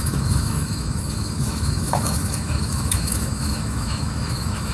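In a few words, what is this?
insects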